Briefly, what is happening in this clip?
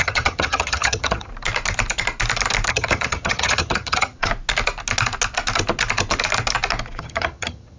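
Dell AT101 keyboard with click-modded Alps SKCM Black switches being typed on fast: a rapid, continuous stream of clicky keystrokes broken by a few brief pauses.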